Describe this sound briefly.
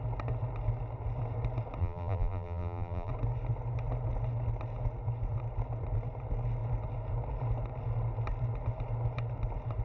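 Steady wind and road rumble on a handlebar-mounted GoPro Hero 4 as a bicycle rolls along a concrete sidewalk, with frequent small clicks and knocks from the bike and mount jolting over the pavement.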